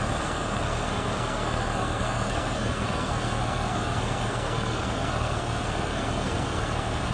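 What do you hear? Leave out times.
Rice combine harvester's diesel engine and threshing machinery running steadily at constant speed.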